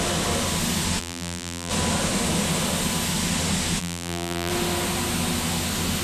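Heller CP 6000 five-axis machining center finish-milling with a ball end mill: a steady rush of machine and spindle noise over a low hum, with a short held tone about three and a half seconds in.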